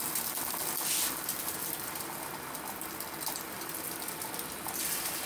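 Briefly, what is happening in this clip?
Egg frying in a hot nonstick pan on an induction cooktop: steady sizzling dense with small crackling pops.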